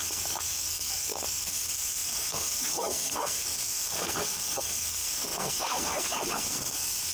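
Canvas tent door flap being pulled shut and fastened by hand: short, irregular rustles and scrapes of fabric over a steady background hiss.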